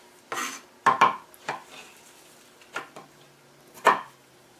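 Kitchen knife cutting small carrots on a wooden cutting board: about half a dozen sharp, separate knocks at an irregular pace, with the loudest near the start and about a second before the end.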